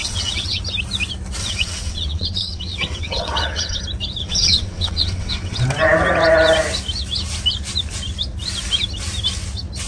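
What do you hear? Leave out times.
A brood of baby chicks peeping continuously: a dense stream of short, high chirps.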